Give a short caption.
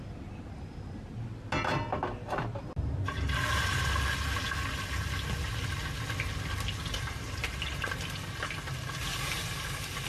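Fish steaks sizzling and crackling as they fry in hot oil in a non-stick pan.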